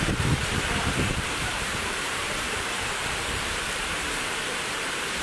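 Strong typhoon wind buffeting the phone's microphone over a steady rushing noise, with a burst of heavy low rumbling gusts between about half a second and one and a half seconds in.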